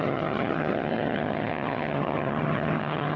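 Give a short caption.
Formation fly-past of a four-engine turboprop KC-130 Hercules tanker with two jet fighters.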